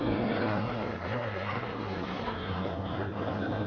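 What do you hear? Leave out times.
Military fighter jet flying by, a loud, steady jet roar with a thin high whine that slowly falls in pitch.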